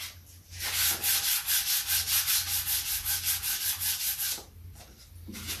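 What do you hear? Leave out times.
Hand-sanding with a small piece of sandpaper along the edge-banded edges of a small solid-wood box.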